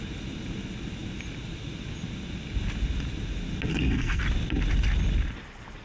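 Cabin noise of a Southwest Boeing 737 rolling on the runway: a steady rush that swells into a heavier low rumble about halfway through. Two sharp knocks come close together in the middle, then the sound drops away abruptly near the end.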